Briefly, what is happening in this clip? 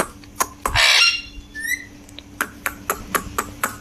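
Alexandrine parakeets squawking.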